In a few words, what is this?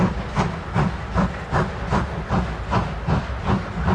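steam locomotive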